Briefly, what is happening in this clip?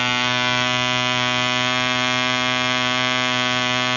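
2cc Owen Mate model diesel engine running steadily at constant speed on its test stand, a loud buzzing note that holds one pitch throughout.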